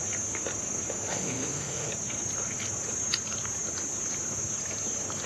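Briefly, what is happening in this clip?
Steady high-pitched drone of insects calling, with scattered close-up chewing and mouth clicks from someone eating.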